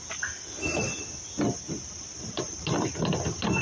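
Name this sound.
pipe fitting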